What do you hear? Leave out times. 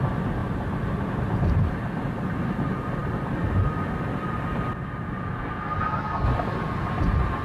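Steady road and tyre noise from inside a moving car, picked up by a dashcam, with a few low thumps.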